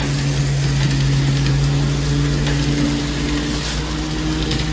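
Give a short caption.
N scale model freight train running past: the locomotive's small electric motor hums steadily over a hiss of wheels on the rails, with faint clicks.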